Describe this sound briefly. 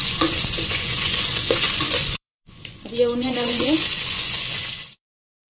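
Hot oil sizzling steadily in a pot as curry leaves, green chillies and cumin and mustard seeds fry in it, with a wooden spatula stirring.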